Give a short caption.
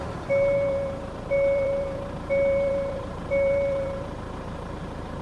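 Hyundai CRDi turbodiesel engines starting one after another and settling to idle: first a Grand Starex 2.5.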